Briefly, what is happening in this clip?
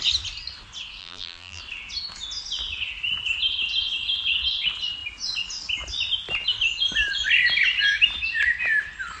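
Several songbirds singing and chirping, with trills and short phrases overlapping throughout, over a low steady rumble.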